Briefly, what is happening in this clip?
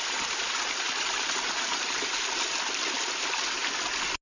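Spring water running down a small rocky cascade.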